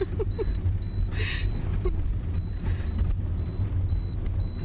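Low, steady rumble of a taxi's engine and road noise heard from inside the moving car's cabin.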